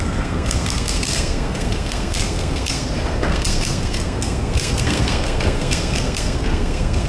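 A 3x3 speedcube being turned fast by hand: a quick, irregular run of plastic clicks and clacks as its layers are turned during a solve.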